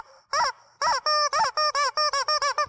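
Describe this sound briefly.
Rubber chickens squeezed by hand.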